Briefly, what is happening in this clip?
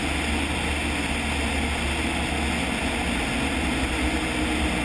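Engine and propeller of a small single-engine Cub-type aircraft running steadily in flight, with no change in power. Airflow rushes over a camera mounted outside on the aircraft.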